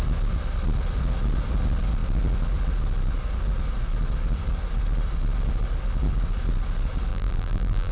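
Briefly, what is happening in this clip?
Loud, steady low rumble of wind buffeting an outdoor nest camera's microphone, with no breaks.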